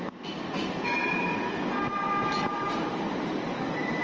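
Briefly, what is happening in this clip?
Modern street trams running on rails, a dense rumbling noise with short high-pitched squeals.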